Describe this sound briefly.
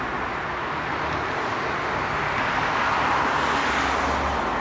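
Steady road traffic noise with two vehicles passing.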